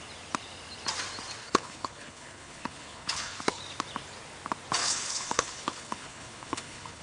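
Tennis balls struck by a racket and bouncing on a hard court: a string of sharp, irregular pops, with short scuffing sounds between them from shoes on the court surface.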